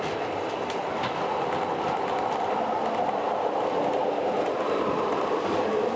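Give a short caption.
A 0 gauge model diesel locomotive and its freight wagons running past on the layout track: a steady rumble that grows slowly louder.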